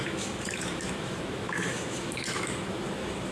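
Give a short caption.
Cooled sago-cooking water trickling and dripping through a steel mesh tea strainer into small plastic bowls.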